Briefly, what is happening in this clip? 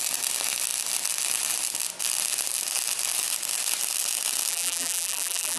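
Stick-welding arc crackling and sputtering steadily, run on AC from a 115 V MIG 130 flux-core welder converted to stick with a stinger lead.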